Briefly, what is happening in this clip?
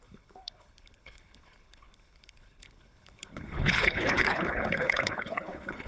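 Scuba diver breathing through a regulator underwater.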